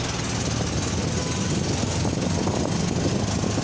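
Vehicle engine running steadily, a low drone with street noise around it.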